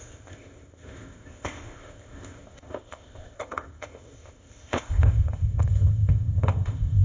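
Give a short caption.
Irregular metal knocks and clicks of LED video-wall panels being handled and seated onto a steel frame.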